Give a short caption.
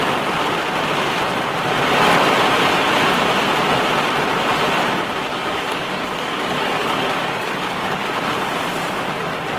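Heavy rain drumming on a car's roof and windscreen, heard from inside the car: a dense, steady downpour that swells and eases in waves.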